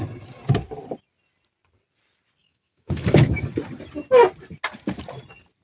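Small wooden boat knocking and creaking as it comes against the river bank: a few hollow knocks in the first second, then after a gap a run of sharp wooden knocks and one short creak.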